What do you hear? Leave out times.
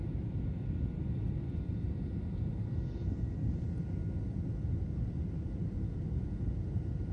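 Steady rumble of airflow and engines inside the cabin of an Airbus A320 airliner on descent.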